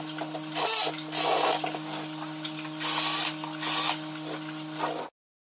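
Handheld power drill running with a steady motor hum, the bit boring into an artificial aquarium rock decoration in four louder bursts. The sound cuts off suddenly near the end.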